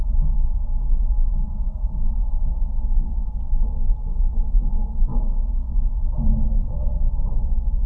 Daugavpils, Latvia, pedestrians bridge
new LOM geophone on pedestrians bridge over railway lines